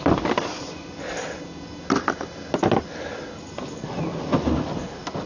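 A handful of sharp knocks and clunks from a rooftop RV air conditioner's plastic shroud being worked loose and lifted off the unit.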